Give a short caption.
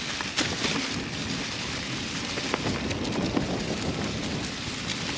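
Mountain bike rolling along a dirt trail: a steady rush of tyre and wind noise on the helmet or handlebar camera's microphone, with small knocks and rattles from the bike over the ground.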